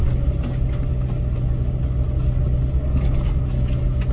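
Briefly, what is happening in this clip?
An off-road 4x4 driving slowly over a rough dirt trail, heard from inside the cabin: a steady low engine drone with a faint whine that drifts up and down in pitch, and a few knocks and rattles from bumps in the track.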